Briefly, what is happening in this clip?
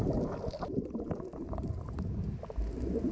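Muffled rushing and gurgling of water moving around a GoPro camera housing held underwater, with many small irregular knocks as it is swept about. The upper hiss cuts out several times.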